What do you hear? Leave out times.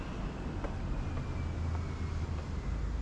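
Steady traffic noise from cars on a main road, with a few faint footsteps on tiled stairs.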